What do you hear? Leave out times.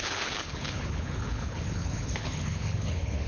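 Aerial fireworks launched and bursting overhead: several sharp bangs and cracks at irregular intervals, over a steady low rumble.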